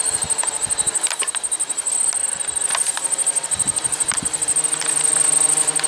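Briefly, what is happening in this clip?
Outdoor ambience with a high, steady insect trill, a low hum and scattered clicks.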